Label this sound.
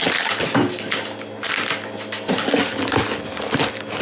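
plastic bag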